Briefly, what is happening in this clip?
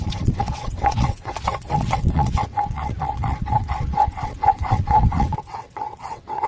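Shil-nora grinding stone in use: a cylindrical stone pestle pushed back and forth over a grooved stone slab, grinding dried red chillies and garlic into a paste. Each quick rhythmic stroke gives a stone-on-stone rasp with a pulsing squeak.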